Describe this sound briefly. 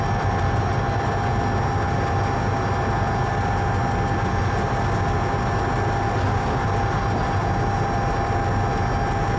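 Train running through a long railway tunnel, heard from on board: a steady, loud running noise with a constant high whine over a low rumble.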